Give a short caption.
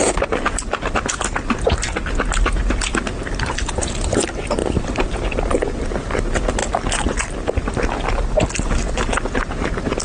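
Close-miked eating: wet, sticky chewing and biting of braised pork skin and enoki mushrooms in chili oil, a continuous run of mouth clicks and smacks.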